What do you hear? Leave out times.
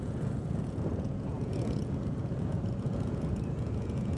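Motorcycle engines running under way in a group ride, the nearest one loudest.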